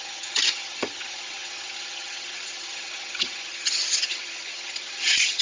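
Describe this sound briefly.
Nail-stamping tools handled against a metal stamping plate.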